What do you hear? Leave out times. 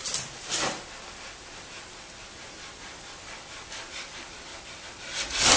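Wooden tenon sliding into its mortise as a leg is test-fitted: wood rubbing, a couple of small knocks.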